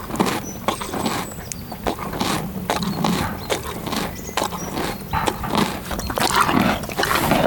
Lombron, France - Donkey eating
In my huge 'animals eating' collection, this is here the turn of Ziggy, the donkey, eating carrots. Not easy to record, as Ziggy breathes also using the mouth, it's quite different from the horse. For sure, it's yet another disgusting record of an umpteenth victim animal undergoing the placement of two microphones nearly inside the mouth !